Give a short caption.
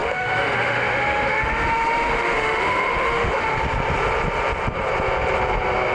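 BMW S1000RR inline-four engine, heard from the bike's own onboard camera, accelerating through the gears.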